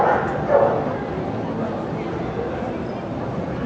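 A dog barking twice in quick succession about half a second apart near the start, over the steady chatter of a crowded hall.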